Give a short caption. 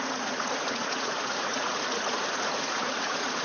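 Water of a stream flowing in a steady, even rush.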